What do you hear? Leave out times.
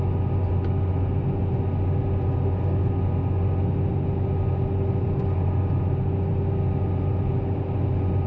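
Tractor engine running steadily under load while pulling a tillage implement, heard from inside the cab as a loud, constant drone.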